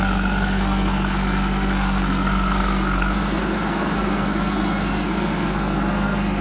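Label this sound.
backhoe engine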